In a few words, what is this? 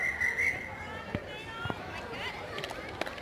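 whistle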